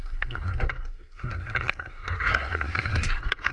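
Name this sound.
water splash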